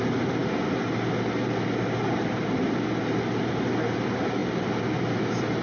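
Steady drone of idling vehicles and street noise, with no single sound standing out.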